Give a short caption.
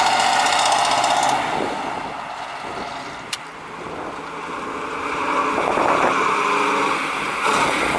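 1970 Chevrolet Camaro Z/28's 350 LT1 V8 running loud as the car passes close by.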